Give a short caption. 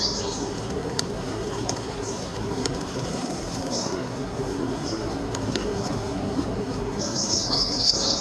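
Purple sunbird singing two quick, high-pitched trills, each a fast run of about nine sharp notes that each slide down in pitch.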